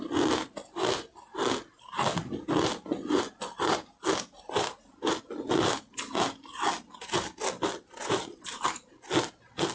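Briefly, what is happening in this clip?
Carbonated ice being bitten and chewed right at the microphone.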